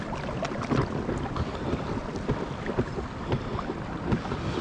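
Water sloshing against a small inflatable raft, with scattered knocks and a sharp click about a second in.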